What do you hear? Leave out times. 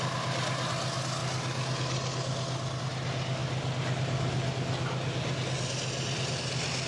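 Freight train of rail tank wagons rolling past close by: a steady, loud rumble of wheels on the rails.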